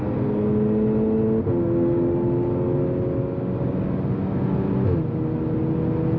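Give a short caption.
Turbocharged car engine under hard acceleration.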